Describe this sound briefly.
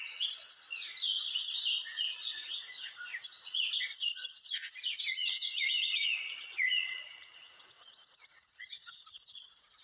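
Birdsong: several small birds chirping and twittering in quick, high phrases.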